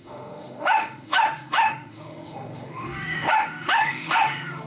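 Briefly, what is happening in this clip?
Animal calls: quick runs of short, high yelps, three to six at a time.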